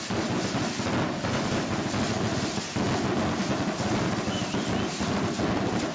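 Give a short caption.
Fireworks going off at close range: a dense, unbroken barrage of bangs and crackling.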